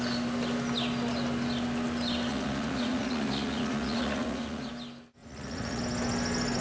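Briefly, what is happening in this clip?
Mallard ducklings peeping.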